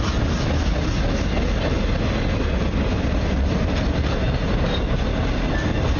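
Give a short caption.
Freight cars of a Norfolk Southern train rolling past close by: autorack cars giving way to double-stack intermodal well cars. A steady rumble and clatter of steel wheels on rail runs throughout.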